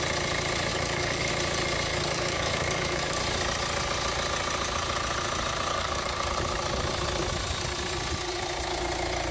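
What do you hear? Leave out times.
2011 Hyundai Tucson ix engine idling steadily, heard close up in the open engine bay.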